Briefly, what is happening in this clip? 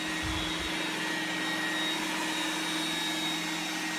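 Roomba robot vacuum running with a steady whirring hum.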